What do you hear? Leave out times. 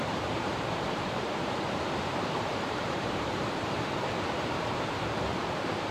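Small river rushing over rocks: a steady, even rush of running water.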